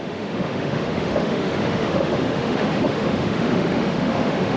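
Steady rush of flowing water at a rainforest swimming hole.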